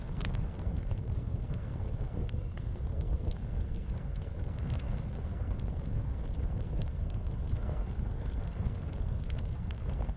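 Steady low rumbling noise with scattered faint crackles and clicks, unbroken throughout: the masking sound bed of a subliminal audio track.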